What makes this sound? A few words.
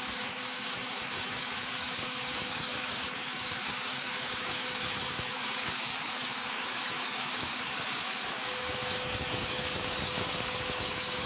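CNC mill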